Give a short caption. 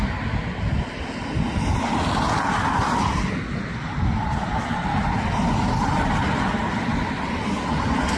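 Outdoor vehicle noise: a steady low rumble.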